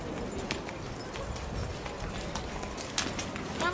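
Hooves of walking racehorses clip-clopping on a hard path, irregular single clicks, with people's voices in the background, one close by near the end.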